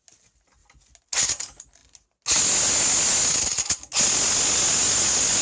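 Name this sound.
impact wrench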